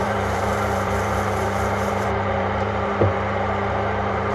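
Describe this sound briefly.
Wood lathe's electric motor running with a steady hum while a hand chisel scrapes and cuts the spinning wooden chess-piece blank.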